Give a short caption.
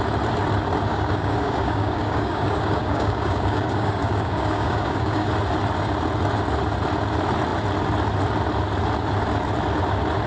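Drag-race car engines, a black Chevy Nova and a white Ford Mustang, idling steadily at the starting line as they wait to restage: a loud, even low rumble with no revving.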